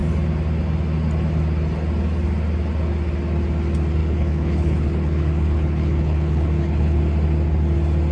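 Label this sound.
machine hum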